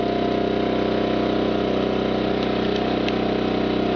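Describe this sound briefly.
Small gas engine of a Powerhorse 20-ton horizontal dual-split log splitter running steadily, driving its hydraulic pump.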